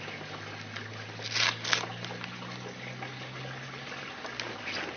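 Clear plastic bag and sailcloth rustling and crinkling as a new staysail is pulled out of its wrapping, with two short sharp rustles about one and a half seconds in. A steady low hum runs underneath.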